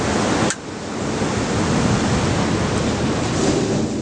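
Sea surf washing on a rocky shore: a steady rushing hiss, with a single sharp click less than a second in.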